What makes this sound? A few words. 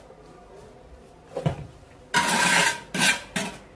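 tile scrubbing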